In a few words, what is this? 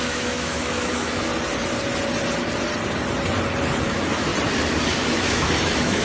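membrane press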